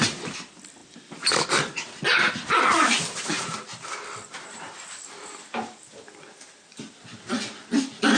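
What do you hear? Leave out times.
A small Yorkshire terrier barking and growling in several bursts with short pauses between, worked up in feisty play.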